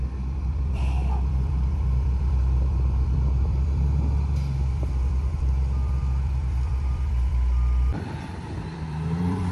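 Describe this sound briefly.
Heavy diesel truck engines working under load as a military 5-ton truck tows a stuck fire truck free.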